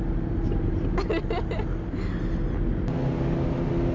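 Kawasaki motorcycle engines through a helmet microphone: a Ninja 400's parallel-twin idling while stopped at an intersection, then, after a cut about three seconds in, a ZX-10R's inline-four running steadily while cruising.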